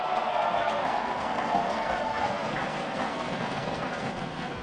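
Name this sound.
crowd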